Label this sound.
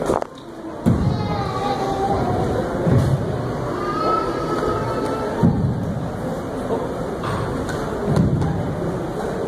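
karate strikes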